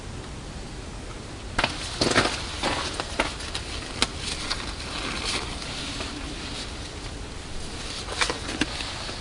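Blue disposable nitrile gloves being picked up and pulled onto the hands: irregular crackly rubbery rustling with a few sharp small clicks and snaps, starting about one and a half seconds in.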